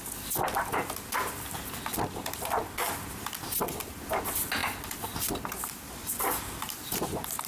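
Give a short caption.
Large cardboard number cards being pulled off a stack and flipped one after another.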